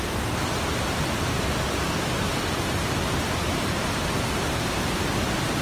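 Steady rushing of a rocky mountain river: an even hiss with no changes.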